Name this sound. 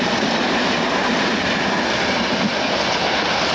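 passenger train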